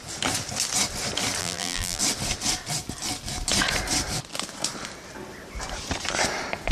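Vines being pulled and torn out of bush undergrowth: rustling foliage with irregular snaps and cracks of stems and twigs.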